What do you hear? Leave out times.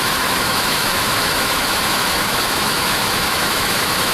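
Heavy harvest machinery running steadily in the field: a combine harvester and a tracked tractor give a continuous engine and machinery drone.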